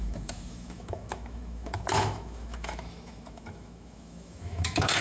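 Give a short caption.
Hard plastic clicks and clacks as the drill sharpener's removable dust tray is slid out and put down and the machine's housing is tipped over.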